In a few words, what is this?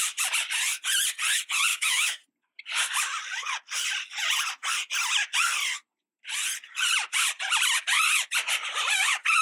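scrub brush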